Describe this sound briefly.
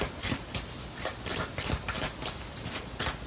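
Tarot cards being shuffled by hand.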